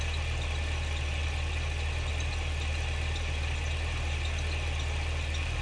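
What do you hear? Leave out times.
The supercharged 6.2 L V8 of a 2009 Cadillac CTS-V idling steadily.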